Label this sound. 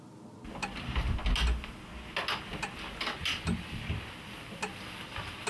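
clock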